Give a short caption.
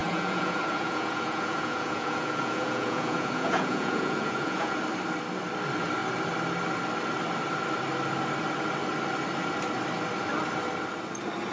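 Large metal lathe running steadily, its gears giving a steady whine.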